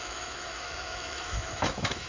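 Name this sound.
log splitter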